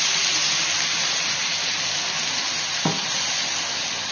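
Butter-and-flour white sauce sizzling and bubbling in a frying pan as it is stirred with a spatula, with a single light knock about three seconds in.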